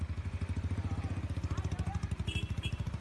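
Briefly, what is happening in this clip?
Diesel engine of a private bus labouring up a hill road close alongside.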